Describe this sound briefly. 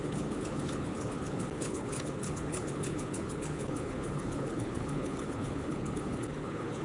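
Grooming scissors snipping through a poodle's coat.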